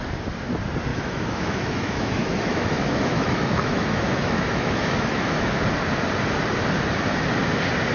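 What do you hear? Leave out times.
Surf breaking and washing up a sandy beach in a steady wash of noise, with wind buffeting the microphone.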